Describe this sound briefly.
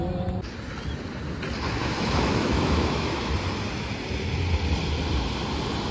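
Small waves breaking and washing up on a sandy beach, with wind buffeting the microphone. The surf rush is steady throughout.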